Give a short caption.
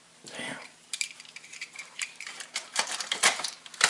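Paper and cardboard shoe packaging crinkling and rustling as it is handled and pulled open, with irregular sharp crackles and two short lulls.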